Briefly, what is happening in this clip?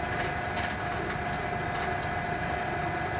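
Diesel locomotive running along the track, heard from its front end: a steady engine and rail noise with a constant whine and occasional faint clicks from the wheels on the rails.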